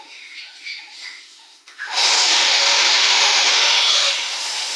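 Water gushing from a chrome wall-mounted lever tap beside a squat toilet pan and splashing over a hand into the pan. It starts suddenly about two seconds in, runs at full flow for about two seconds, then weakens.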